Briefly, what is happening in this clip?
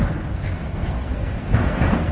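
Freight train's autorack cars rolling past close by: a steady low rumble of steel wheels on rail, broken by scattered clicks and clanks.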